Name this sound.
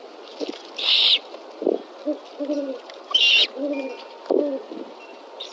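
great horned owl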